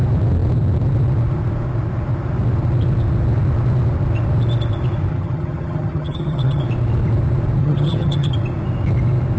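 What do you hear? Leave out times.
A steady low rumble throughout.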